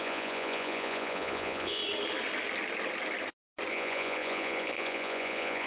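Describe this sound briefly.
Cabbage curry simmering in a metal pan on the stove: a steady bubbling hiss that cuts off briefly several times, with a few short high chirps.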